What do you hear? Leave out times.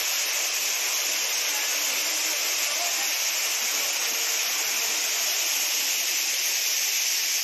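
Steady rushing of a waterfall, mostly a high hiss with little low rumble.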